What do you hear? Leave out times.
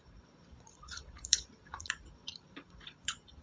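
A person chewing raw green salad vegetables close to the microphone.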